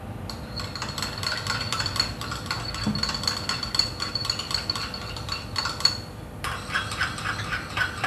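Chopsticks stirring rapidly in a small ceramic bowl, mixing red syrup into a milky gelatin mixture: a fast run of clinks against the bowl, which rings faintly. The stirring stops for a moment about six seconds in, then goes on for about two seconds more.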